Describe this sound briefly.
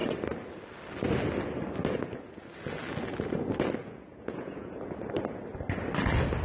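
Fireworks going off: a dense run of aerial shell and firecracker bangs at irregular intervals, with a constant din of further explosions in between.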